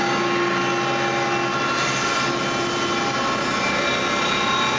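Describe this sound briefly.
The abrasive wheel of a Fox overhead traveling grinder is spot-grinding a steel bar. It makes a loud, steady grinding noise over the hum of the drive motor, with higher ringing tones that come and go as the wheel works along the metal.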